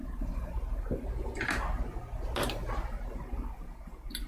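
A few separate sharp clicks and taps, the loudest about two and a half seconds in and a small cluster near the end, over a low steady hum.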